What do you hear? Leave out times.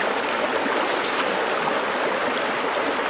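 Shallow, fast mountain river rushing over rocks.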